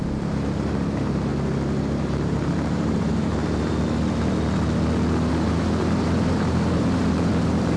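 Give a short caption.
Avro Shackleton's Rolls-Royce Griffon V12 piston engines running on the ground, turning contra-rotating propellers, with a steady deep drone.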